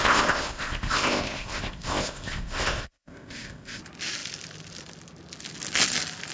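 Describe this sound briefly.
Hands squishing, stretching and squeezing slime, making dense, irregular crackling and popping sounds, including crunchy slime mixed with foam beads. The sound changes abruptly a few times as one slime gives way to the next.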